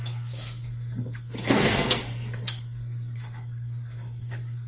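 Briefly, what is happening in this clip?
Cables and plastic connectors being handled while a fan power cable is routed and plugged into a computer's power supply connector: scattered small clicks and rustles.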